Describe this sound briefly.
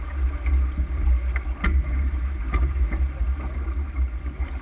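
Wind buffeting the microphone of a camera on a sailboat under sail, a heavy low noise that rises and falls in gusts, over the hiss of water rushing past the heeled hull.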